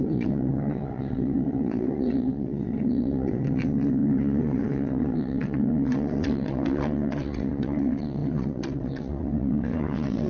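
Steady low rumble with a hum, like a running engine or machinery, with scattered light clicks and taps from metal fittings being handled on a panel.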